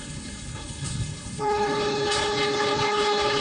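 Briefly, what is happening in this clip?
Wheels of a moving passenger train rumbling and clacking over the track, heard from an open coach door.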